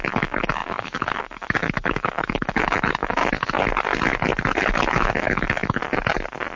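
Dense crackling and rustling on a video-call microphone line, made of many irregular clicks, loudest between about three and a half and five and a half seconds in. It fits a microphone that is cutting out badly.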